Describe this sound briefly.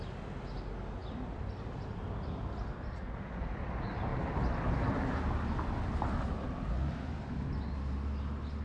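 Road traffic.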